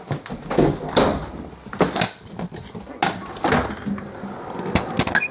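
Handling noise from a handheld camera: a series of sharp knocks and bumps at uneven intervals as it is moved about, the loudest a little under a second in.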